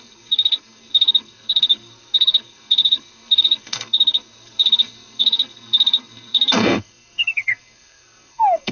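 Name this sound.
cricket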